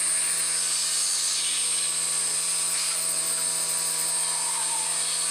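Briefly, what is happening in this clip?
Band saw running with a steady motor hum, its blade cutting through a thick block of wood.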